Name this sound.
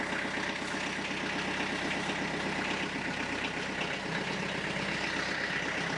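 tractor engine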